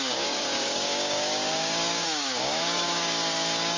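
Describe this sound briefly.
Stihl two-stroke chainsaw running at high revs as it cuts into a wooden log. The throttle is let off and opened again several times, so the engine speed drops and climbs back up.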